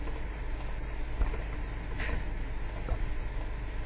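Computer mouse clicking: a scattering of about eight short, sharp clicks at irregular intervals as a file list is scrolled, over a low steady electrical hum.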